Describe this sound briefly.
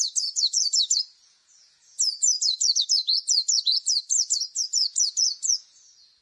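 Caged white-eye (pleci) singing.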